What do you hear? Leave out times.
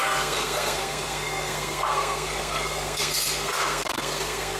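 Knocks and clatter of kitchen work at a counter, over a steady low hum.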